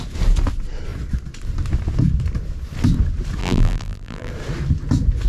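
Camping cot being assembled by hand: the taut cot fabric rustles as it is stretched, and the frame gives irregular creaks and knocks as the last end bar is levered to get the fabric over the edge. There are sharp clicks about three seconds in and again about five seconds in.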